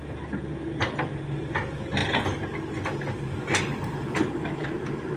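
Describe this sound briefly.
Kobelco SK200 hydraulic excavator's diesel engine running steadily under load, with sharp metallic clanks and knocks from the bucket and undercarriage scattered throughout.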